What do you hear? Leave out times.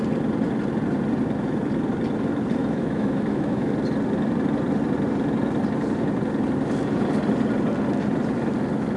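Boat engine running steadily underway, a low, even drone.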